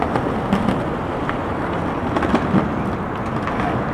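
Skateboard wheels rolling on a concrete sidewalk: a steady rumble with a few scattered clicks.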